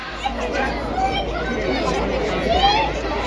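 A crowd of people chattering on a station platform, many voices overlapping.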